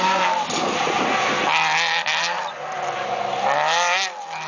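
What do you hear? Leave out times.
Rally cars racing past one after another, their engines revving hard, the pitch rising and falling with each gear change.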